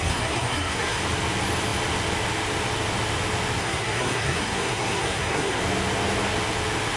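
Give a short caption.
Homemade single-coil DC motor running: the enamelled copper wire coil spinning, its bare axle ends rattling and scraping steadily in the bent-wire supports as they make and break contact.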